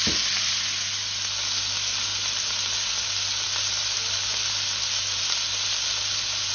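Potato gnocchi and green peas frying in butter in a skillet: a steady, even sizzle.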